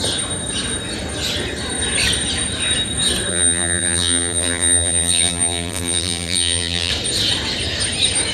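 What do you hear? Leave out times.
House sparrows chirping over and over in short, high notes.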